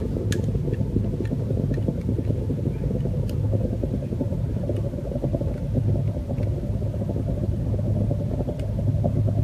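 A steady low rumble with a few faint clicks scattered through it.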